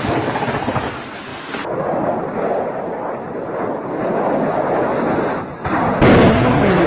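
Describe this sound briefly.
Rumbling, thunder-like noise of crash footage.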